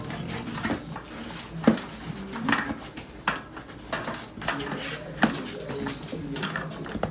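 Fat-bike tire being worked onto its rim by hand: the rubber bead and wheel rub and shift, with scattered sharp clicks and knocks, the loudest about one and a half seconds in.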